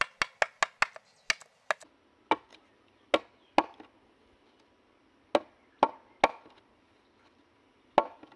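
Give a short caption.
Machete blade chopping into a wooden beam.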